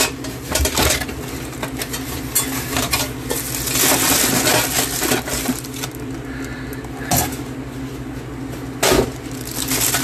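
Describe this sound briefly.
Unboxing by hand: cardboard box flaps scuffing and clear plastic wrap crinkling around a stainless steel cup with a lid, with several sharp clicks and knocks of the metal against the box and countertop.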